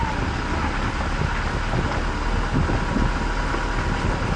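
Steady road and wind noise of a car on the move.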